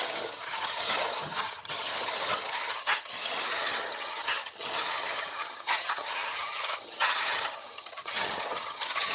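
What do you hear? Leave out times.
Dry red beans rattling and shifting as hands stir them in a plastic basin, working an insecticide powder through the seed.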